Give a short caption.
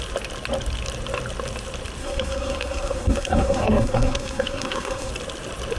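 Underwater sound of a camera submerged near the surface, recording muffled sloshing and bubbling water with faint scattered clicks.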